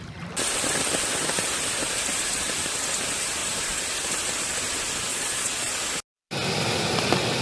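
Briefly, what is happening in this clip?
Fast-flowing floodwater rushing in a loud, steady torrent.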